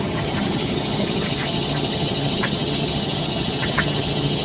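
Steady high-pitched drone of insects, with a few short faint chirps scattered through it.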